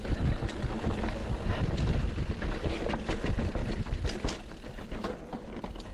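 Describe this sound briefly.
GT Sanction enduro mountain bike descending a rough trail: wind rumbling on the chest-mounted camera's microphone, tyres on dirt and rock, and many quick clicks and knocks from the bike rattling over bumps.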